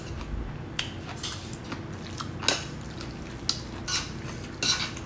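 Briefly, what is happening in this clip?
Metal chopsticks clicking and scraping against a ceramic bowl while noodles in black bean sauce are stirred and lifted, in irregular short clicks.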